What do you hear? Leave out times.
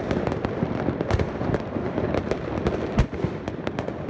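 A dense barrage of many fireworks going off at once: distant bangs merge into a continuous rumble.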